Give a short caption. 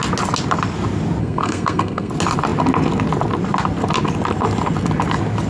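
A plastic straw stirring thick, stiffening slime in a thin plastic cup held in the hand: a steady run of irregular clicks and crinkles as the straw knocks the cup wall and the soft plastic flexes.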